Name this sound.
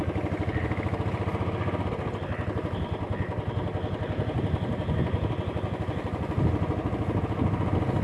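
motorcycle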